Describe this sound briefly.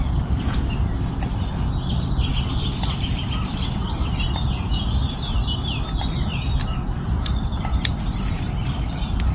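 Small birds chirping and singing throughout over a steady low rumble.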